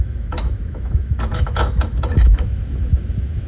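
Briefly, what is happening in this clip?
Scattered small metallic clicks and taps.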